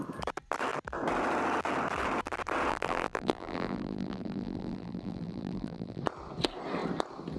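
Rifle gunfire from AR-15-pattern rifles firing blanks: a quick run of shots near the start, then single sharp shots, about five over the last four seconds, over a steady low rumble.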